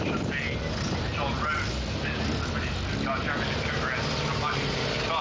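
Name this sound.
car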